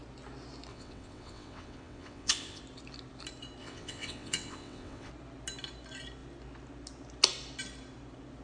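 Fork clinking and scraping against a plate, a handful of sharp irregular clicks, the loudest about seven seconds in.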